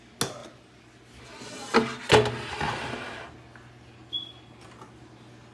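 Power AirFryer XL basket drawer being pulled out of the unit: a couple of light clicks, then a sliding scrape and two loud clunks as the basket comes free about two seconds in.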